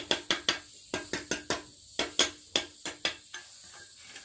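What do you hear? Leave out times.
A mason's trowel working a brick course.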